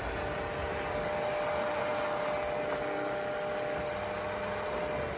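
3660 brushless motor of an RC snowblower spinning its impeller, a steady high whine over a rough rushing rumble, easing slightly near the end.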